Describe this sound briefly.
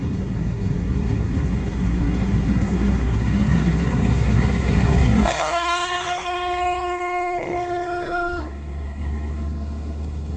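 Diesel-hauled passenger train approaching and passing, its engine and wheels rumbling louder as it nears.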